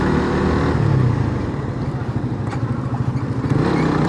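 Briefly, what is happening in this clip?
Engine of a moving road vehicle running steadily, its pitch easing down and rising again a couple of times as the speed changes, over road and wind noise.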